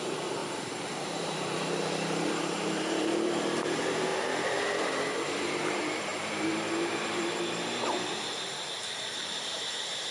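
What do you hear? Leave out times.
Insects droning.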